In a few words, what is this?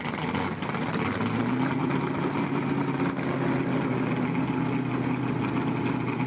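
drag car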